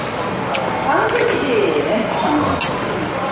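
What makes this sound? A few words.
eating utensils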